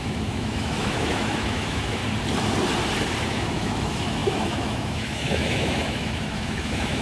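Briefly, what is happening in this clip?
Small Gulf of Mexico waves breaking at the shoreline and washing up over the sand: a steady rushing surf that swells and eases as each wave comes in.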